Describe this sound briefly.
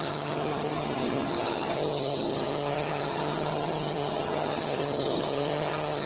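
Bagless upright vacuum cleaner running on carpet: a steady motor hum with a high thin whine, its lower tone wavering as the vacuum is pushed back and forth.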